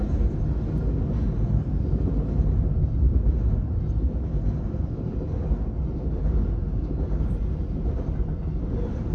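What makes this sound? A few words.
freight train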